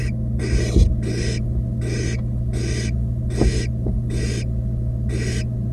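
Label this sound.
barn owl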